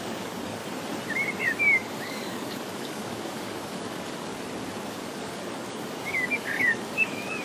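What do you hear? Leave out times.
Steady rushing of a woodland stream's small cascade.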